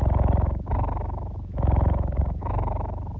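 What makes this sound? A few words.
cat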